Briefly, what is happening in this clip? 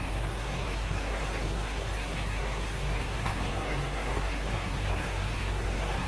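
Steady trickling, splashing water of a koi pond.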